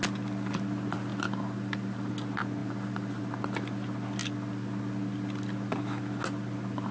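Plastic LEGO pieces of a puzzle box clicking and clacking as they are handled and moved, in about ten scattered sharp clicks, the loudest near the end. A faint steady low hum runs underneath.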